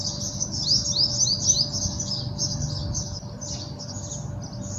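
Small birds chirping in a rapid, continuous run of short chirps, several quickly rising ones bunched about a second in, over a faint steady low hum.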